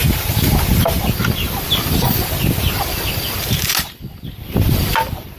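Chickens clucking in the background over a low rumble, with two sharp knocks in the second half, the second one louder.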